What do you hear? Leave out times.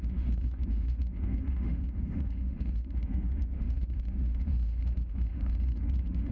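Heavy, steady wind rumble on the microphone of an action camera riding on a cyclocross bike at race speed, mixed with tyre noise and frequent clicks and rattles from the bike over the course.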